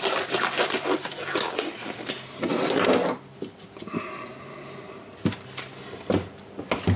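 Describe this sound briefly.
Clicks, knocks and rattles of a cordless impact wrench's housing and internal parts being handled as the tool is taken apart, with a couple of longer, noisier stretches of handling.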